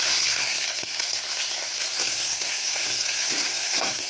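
Sliced red onions tipped into hot oil in a pressure cooker, sizzling loudest as they land, then frying on with a steady hiss and a few faint clicks.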